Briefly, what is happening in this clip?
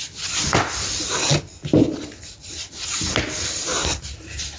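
Long, thin wooden rolling pin rolling dough out thin on a floured wooden board: wood rubbing and rolling.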